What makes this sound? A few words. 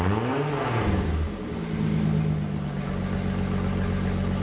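car exhaust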